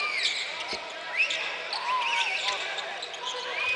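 Courtside sound of a live basketball game: steady crowd hubbub with short high-pitched squeaks of sneakers on the hardwood court, and a single ball bounce about a second in.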